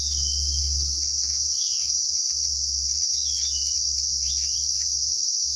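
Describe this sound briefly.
Tropical forest ambience: a steady high insect drone.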